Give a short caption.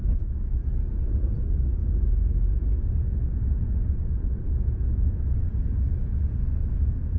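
Car driving slowly, heard from inside the cabin: a steady low rumble of engine and road noise.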